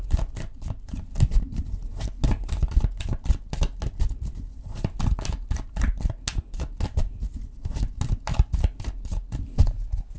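A tarot deck being shuffled by hand: a continuous run of quick card clicks and flaps with short pauses, and a louder knock near the end.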